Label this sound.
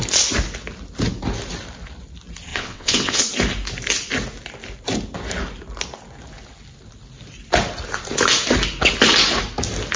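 slime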